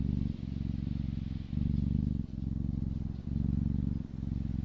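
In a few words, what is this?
cat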